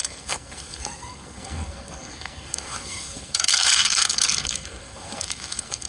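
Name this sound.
cat eating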